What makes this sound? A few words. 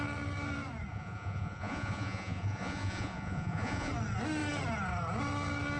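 nitro engine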